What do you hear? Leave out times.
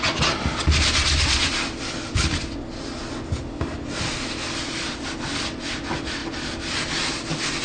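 Hands rubbing and scratching over glued-down wood panels on a countertop, the fingers feeling along the seams for a raised ridge.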